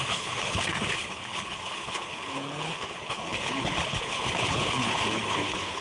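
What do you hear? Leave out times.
A net full of fish thrashing in shallow water, a continuous churn of irregular splashes and slaps.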